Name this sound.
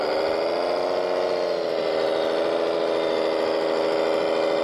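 RC truck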